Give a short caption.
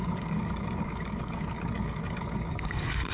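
Cessna light aircraft's piston engine and propeller running steadily at low power, heard inside the cabin as a constant drone.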